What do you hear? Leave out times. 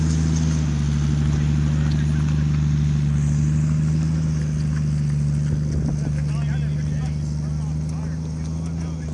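Jeep Cherokee XJ engine idling.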